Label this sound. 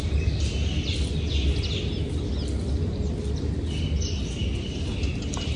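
bird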